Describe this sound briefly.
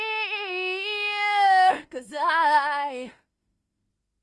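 Recorded female lead vocal run through the PreSonus ADL 700 equalizer.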